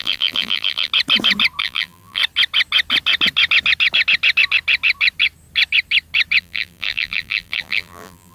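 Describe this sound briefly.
Kingfisher nestlings giving a fast, continuous rasping begging call, a rapid train of pulses.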